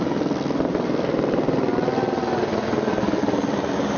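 Helicopter flying low overhead, its rotor giving a loud, rapid, steady beat.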